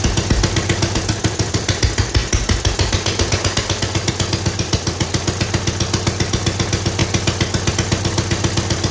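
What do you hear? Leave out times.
Homemade 3D-printed single-cylinder four-stroke spark-ignition engine running on its own with a rapid, even beat.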